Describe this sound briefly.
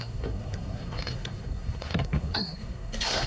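Light metallic clicks and clinks from fishing tackle handled against the boat's metal rail, two of them ringing briefly, over a low steady rumble.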